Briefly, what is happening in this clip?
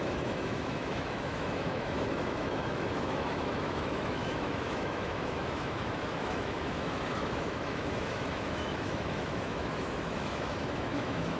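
Empty covered hopper cars of a grain train rolling past on steel rails, a steady, unbroken noise of wheels on track.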